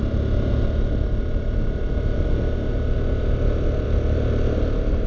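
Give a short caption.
Honda NC750X's parallel-twin engine running steadily at cruising speed, with wind and road noise from riding.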